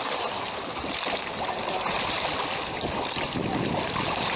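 A small dinghy being rowed: oars pulling through the water, with wind on the microphone and a single sharp knock about a second in.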